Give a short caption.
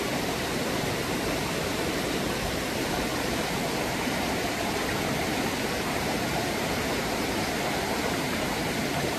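Shallow rocky mountain stream rushing over stones and riffles, a steady, even rush of water.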